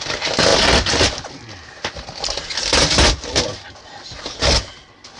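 Cardboard box bound in duct tape and parcel tape being torn open by hand: ripping and crumpling cardboard in three bursts, the last one short.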